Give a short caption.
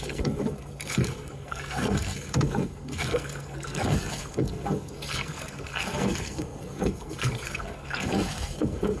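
Small rowboat being rowed with wooden oars.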